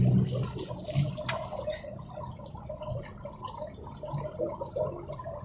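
Water dripping and splashing faintly, with two sharp clicks, one about a second in and one near the end.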